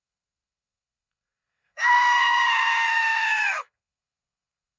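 A single drawn-out, high-pitched scream starting about two seconds in. It holds one pitch for just under two seconds, then slides down as it cuts off.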